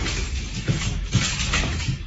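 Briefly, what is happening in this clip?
Soft rustling and scuffling with scattered small taps as a Pomeranian puppy tussles with a socked foot and plush toys, its paws tapping on a wooden floor.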